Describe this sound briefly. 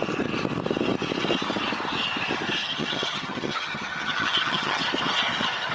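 LNER A4 Pacific steam locomotive 4464 Bittern running past hauling carriages, a steady mechanical rumble and clatter.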